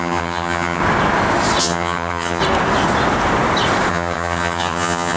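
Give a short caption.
Steady outdoor background rush.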